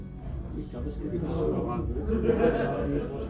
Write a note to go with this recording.
schindler's heuriger, lederergasse 15, 4020 linz